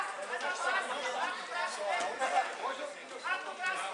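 Several people talking and calling out at once in a large hall: the overlapping chatter of spectators and coaches around a jiu-jitsu match.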